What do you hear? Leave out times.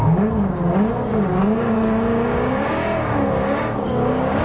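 Ford Mustang V8 drift car's engine revving up and down over and over.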